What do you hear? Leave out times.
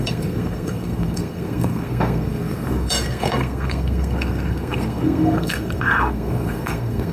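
Eating sounds: chewing of pasta and meatballs in tomato sauce, with a knife and fork clicking and scraping on a plate.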